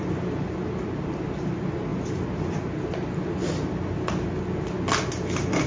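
Hands cracking and peeling the shell of a boiled crab: scattered small crackles and clicks, coming quicker about four and a half seconds in, with a louder knock near the end, over a steady low hum.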